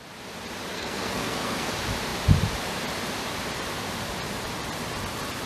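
Boeing 747-8F freighter's GEnx engines heard from far below as a steady, even jet roar, fading in after a short break at the start. A brief low thump about two and a half seconds in.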